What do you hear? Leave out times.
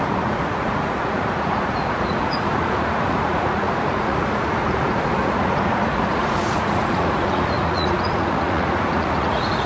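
Steady outdoor background hiss with scattered short bird chirps.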